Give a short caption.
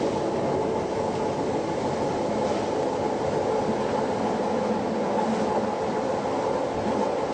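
Metre-gauge electric train running steadily along the track: a constant rumble of wheels and running gear, with a few faint clicks now and then.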